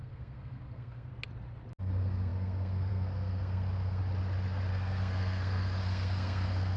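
A motorboat engine running steadily offshore, a low even drone that starts abruptly about one and a half seconds in, with a hiss of wind and water over it.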